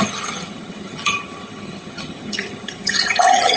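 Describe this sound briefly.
Steel ladle scooping aam panna, a thin raw-mango drink, from a steel pot and pouring it into a glass.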